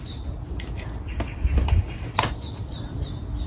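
Lightweight aluminium camera tripod being adjusted by hand: several sharp clicks and rattles from its legs and locks as they are set, the loudest about halfway through.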